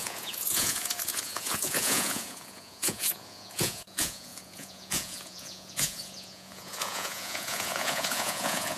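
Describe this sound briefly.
A series of sharp knocks and impacts, irregularly spaced, mixed with rustling noise.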